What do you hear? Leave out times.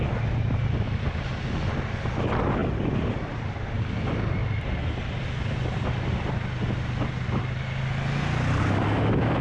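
Kawasaki ER-6n's 649 cc parallel-twin engine running at a steady note.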